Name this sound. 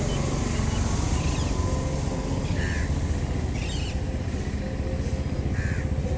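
bird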